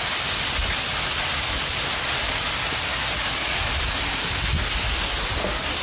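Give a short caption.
A small waterfall cascading down a rock cleft, a steady, even rush of falling water.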